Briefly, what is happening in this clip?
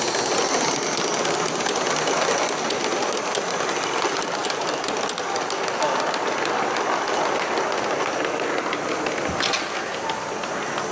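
Large-scale garden model train rolling along the track, its wheels clicking irregularly over the rail joints. The sound gradually gets quieter as the cars pass.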